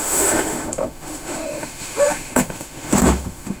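Hands working at a cardboard box, trying to get it open, with rustling and scattered clicks and one loud thump about three seconds in.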